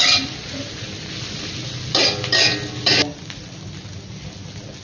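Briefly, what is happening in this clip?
Cassava leaves stir-frying in oil in a wok, sizzling steadily, while a metal spatula scrapes and turns them in a few short runs of strokes.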